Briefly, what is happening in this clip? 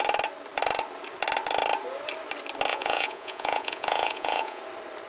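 Claw hammer tapping a socket, used as a driver, to seat an oil seal in the Honda CT70's aluminium crankcase.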